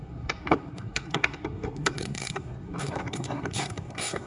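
Socket ratchet clicking in irregular quick runs as it turns the top rear-shock mounting bolt, with metal tool clinks, starting about half a second in.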